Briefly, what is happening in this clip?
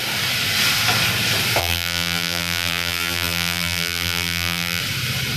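Chopped tomatoes and onions sizzling in hot oil in an iron kadai as they are stirred with a wooden spatula, with a low steady hum underneath.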